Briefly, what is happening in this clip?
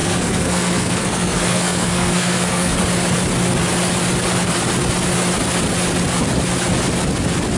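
A river boat's motor running at a steady speed, with water and wind rushing past.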